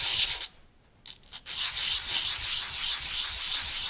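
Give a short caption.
A small copper ring cut from tube, rubbed back and forth by hand on an abrasive sheet laid on a flat plate: a scratchy sanding sound.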